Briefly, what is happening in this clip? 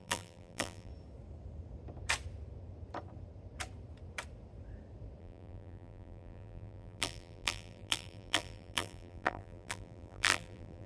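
Hammer striking a wood chisel, clearing the saw-kerfed waste from a notch in a white oak timber.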